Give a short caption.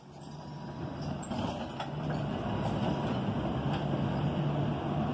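Crane Carrier (CCC) automated side-loader garbage truck's engine running and speeding up now and then as its hydraulic arm lifts and empties curbside carts.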